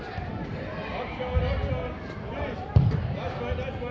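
Players and spectators shouting and calling out during an indoor soccer game, in a large echoing hall, with one sharp thud of the ball about three seconds in.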